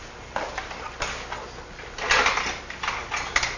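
A loose sheet of paper being handled and rustling over an artwork, in a string of short scratchy bursts, loudest about two to two and a half seconds in.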